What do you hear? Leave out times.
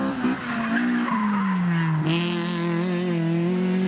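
Rally car engines at full effort on a tarmac stage, several cars in turn.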